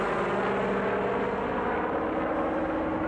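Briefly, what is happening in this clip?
DC-10 air tanker's three turbofan engines at takeoff power as it climbs out and passes overhead.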